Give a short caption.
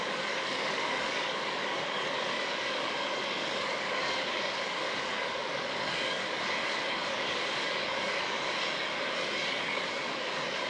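A Boeing OC-135B's four TF33 turbofan jet engines running at low taxi power as the aircraft rolls in: a steady rushing jet noise with a high whine on top.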